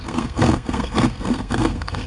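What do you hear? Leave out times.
A hand-pulled survival saw made from a chainsaw chain, drawn back and forth by its paracord handles through a thin tree trunk.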